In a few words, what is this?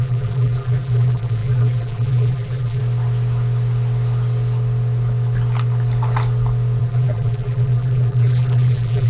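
electrical hum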